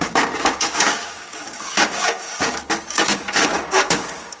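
Lower module cover of an SGI Onyx2 rack being hooked onto the rack front: a quick run of clicks, knocks and scrapes as its hooks catch and it drops into place.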